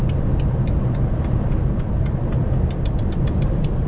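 Steady low rumble of engine and road noise inside a DAF XF truck cab cruising at motorway speed, with a faint, even ticking about four times a second.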